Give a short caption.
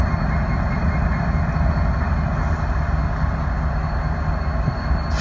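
BNSF diesel locomotive engine running with a steady low rumble.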